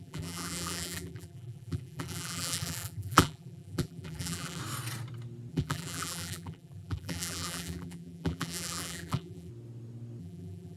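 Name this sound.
knife sharpener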